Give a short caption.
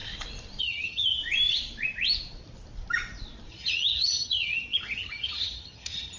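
Songbirds chirping and singing in short phrases of quick, high, sweeping notes, repeated with brief pauses.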